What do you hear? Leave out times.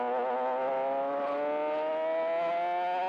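Yamaha YZF-R6 sportbike's inline-four engine under hard acceleration. Its pitch climbs steadily through the revs.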